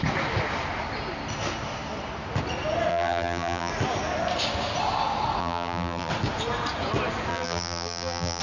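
Volleyballs being hit and bouncing on a gym floor in a large hall: a handful of sharp, irregularly spaced thumps under the chatter of players' voices.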